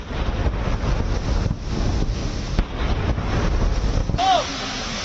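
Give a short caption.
Wind buffeting the microphone in a heavy low rumble, with a few sharp knocks.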